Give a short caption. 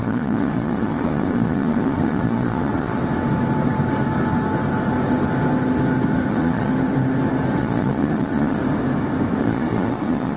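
Interior running noise of a ČD class 460 electric multiple unit under way: a steady rumble of the wheels on the rails with a constant hum underneath.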